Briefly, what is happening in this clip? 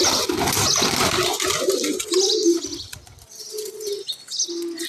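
Domestic pigeons cooing.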